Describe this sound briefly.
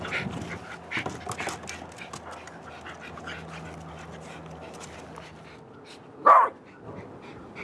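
Dogs playing together.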